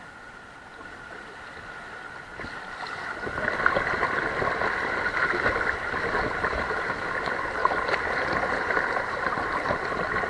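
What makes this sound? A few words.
river water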